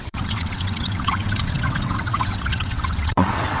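Water trickling steadily into a small garden pond, a continuous patter of small splashes that stops abruptly shortly before the end.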